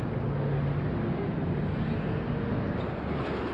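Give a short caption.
Continuous freeway traffic: cars passing at speed, a steady mix of tyre noise and engine drone that swells as vehicles go by.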